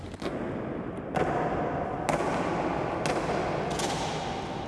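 Boots of goose-stepping honour guards stamping on a stone floor, five sharp stamps roughly a second apart, each ringing on in a large echoing hall.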